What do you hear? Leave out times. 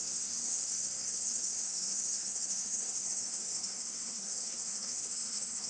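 Loud, steady high-pitched insect chorus of crickets or cicadas.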